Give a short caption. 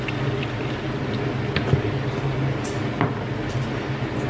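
Ketchup squeezed from a squeeze bottle into a plastic measuring cup and emptied into a stainless steel bowl.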